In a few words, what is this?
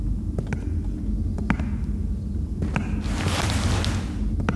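footsteps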